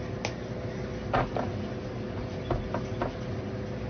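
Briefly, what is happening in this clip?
Kitchen handling sounds while a stuffed dough ball is shaped and dipped in flour.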